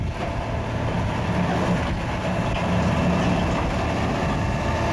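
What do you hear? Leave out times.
The diesel engine of a Caterpillar 160H motor grader running as the grader drives past at low speed.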